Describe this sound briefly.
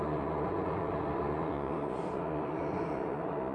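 Ailipu ALP-12 induction cooktop's touch buttons beeping as its power setting is stepped up and down.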